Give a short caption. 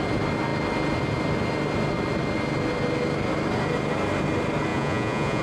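A small motor running steadily, a constant drone with a thin steady whine above it.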